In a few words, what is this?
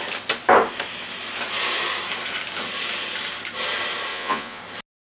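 room noise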